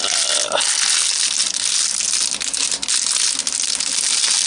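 Plastic packing wrap crinkling and crackling in a dense run of small crackles as it is handled and pulled off a parcel's contents.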